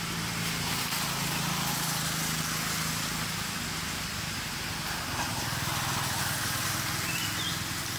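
Low, steady engine drone that swells twice, about half a second in and again around five and a half seconds in.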